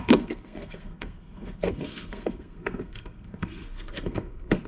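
Irregular sharp plastic clicks and knocks as a BMW F30 kidney grille is pressed down and worked free of its retaining clips, with rustling from close handling.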